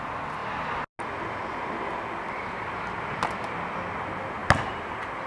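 A basketball hitting a concrete outdoor court: three sharp knocks about a second apart, the middle one loudest, over steady outdoor background noise. The sound cuts out briefly about a second in.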